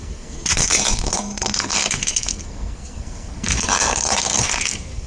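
A car tyre rolling over whole eggplants and crushing them: bursts of crunching and splitting, the first about half a second in and the second around three and a half seconds in.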